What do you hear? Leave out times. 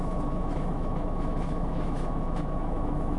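Scania OmniDekka double-decker bus's diesel engine idling steadily just after being started, heard from inside the lower-deck cabin.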